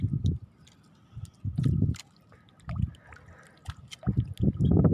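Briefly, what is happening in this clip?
Wading through shallow water and soft mud.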